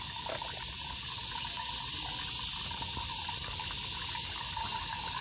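Engine coolant pouring steadily out of the opened radiator drain of a second-generation Mitsubishi Montero, draining freely with the radiator cap off.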